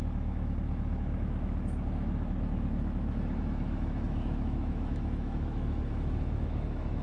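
A steady, loud low machine hum with a constant pitch that does not change.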